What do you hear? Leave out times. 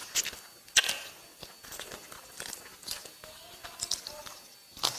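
Close-up eating sounds of a person eating biryani by hand: irregular wet clicks and smacks of chewing, along with fingers mixing rice on a banana leaf.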